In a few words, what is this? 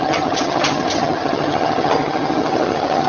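engine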